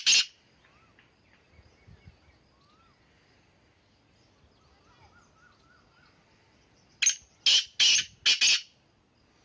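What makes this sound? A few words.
black francolin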